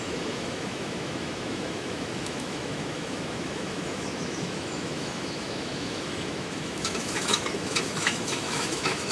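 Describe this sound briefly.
Dry twigs and brushwood being snapped and handled for kindling.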